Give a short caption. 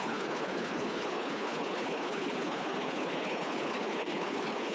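Steady, even rush of flowing stream water, a continuous hiss with no breaks.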